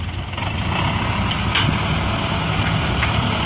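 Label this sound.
tractor engine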